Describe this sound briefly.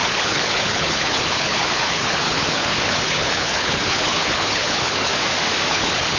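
Steady, even hiss of noise with no distinct events, over a faint low hum.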